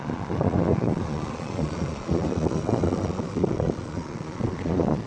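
Three-axle intercity bus's engine running as the bus passes close by and pulls away through a turn, a steady rumble with wind buffeting the microphone.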